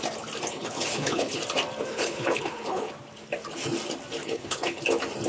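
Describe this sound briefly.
Saint Bernard mother licking a newborn puppy clean just after whelping: an uneven run of wet licking and smacking sounds.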